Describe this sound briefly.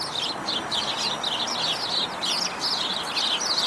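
A flock of house sparrows chirping nonstop, many short chirps overlapping at once, over a steady background rush.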